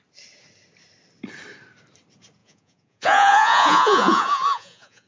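A man's loud, high-pitched laugh breaks out about two and a half seconds in and lasts a second and a half. Before it come a few faint, stifled snickers.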